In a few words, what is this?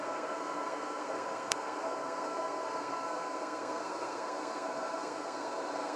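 background noise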